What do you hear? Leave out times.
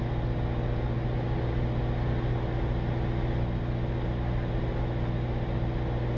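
Jabiru light aircraft's engine and propeller running steadily at run-up power, heard inside the cockpit.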